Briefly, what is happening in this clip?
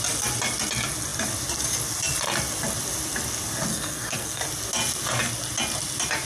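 Chopped onions and garlic frying in oil in a stainless steel pan, with a metal spatula clicking and scraping against the pan as they are stirred.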